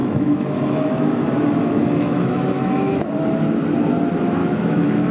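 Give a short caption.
GT3 race car engines accelerating hard through the gears.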